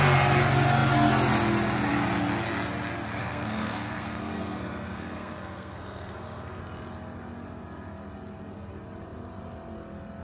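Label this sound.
drag car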